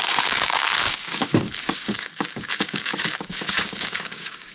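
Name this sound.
plastic packaging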